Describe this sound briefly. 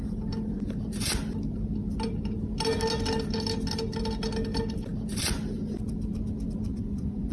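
Metal bracelet and its hinged clasp being handled as it is cleaned.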